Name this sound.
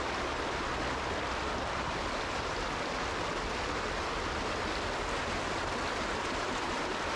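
creek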